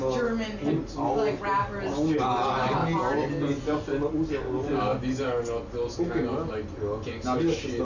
Alt-Urfahr, Linz, Österreich - sonnenstein-buffet
sonnenstein-buffet, linz-urfahr